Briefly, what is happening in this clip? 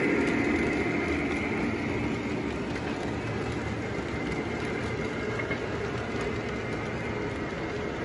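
Model diesel freight train running on its track with a steady rumble of wheels and motor.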